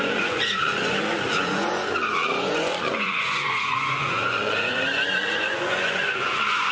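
Car spinning donuts: tires squealing with a wavering pitch while the engine revs up and down without a break.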